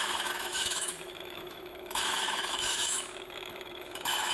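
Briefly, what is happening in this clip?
Automatic band saw blade sharpener's abrasive grinding wheel grinding the steel teeth of a sawmill band saw blade, one tooth at a time.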